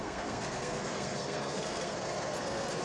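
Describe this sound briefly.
Inside a Volvo B10BLE single-deck bus under way.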